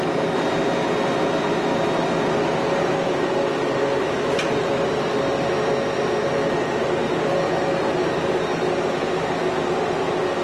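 Steady running hum of a powered CNC Swiss-type lathe and its bar loader, with several steady tones, and a single click about four and a half seconds in.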